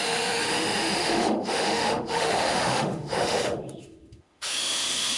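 Cordless drill boring a hole through a car's sheet-metal bonnet. It runs in long bursts with a few brief breaks, spins down a little after three seconds and starts again about a second later.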